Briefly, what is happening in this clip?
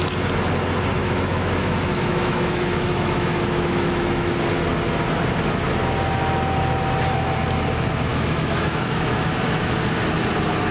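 A 1998 New Flyer D40LF transit bus under way: its Cummins ISC straight-six diesel and Allison automatic transmission running steadily with road noise.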